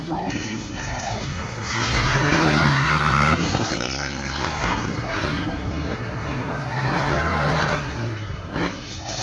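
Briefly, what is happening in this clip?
Motocross dirt bike engines revving hard and passing on the track, swelling loud and fading several times, over people talking in the crowd.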